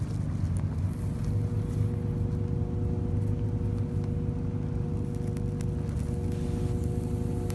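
Small handheld torch flame hissing steadily while solder is melted onto a copper antenna radial wire, with scattered crackles from the flux and a steady hum underneath.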